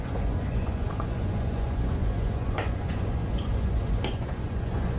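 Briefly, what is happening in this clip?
Metal spoons clinking and scraping against a plastic high-chair tray and a plate, a handful of scattered clinks over a steady low background hum.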